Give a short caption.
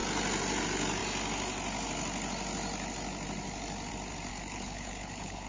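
Mahindra 585 DI tractor's diesel engine running steadily under load while pulling a five-disc plough through the soil.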